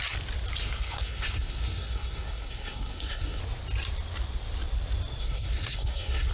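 Deer stepping through dry fallen leaves: a few scattered crunches and rustles, with a faint steady high whine underneath.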